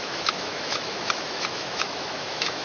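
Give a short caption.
Outdoor ambience over a steady hiss.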